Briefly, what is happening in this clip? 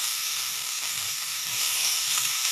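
Chopped onions sizzling in hot oil in a non-stick kadai with a steady hiss, stirred with a spatula.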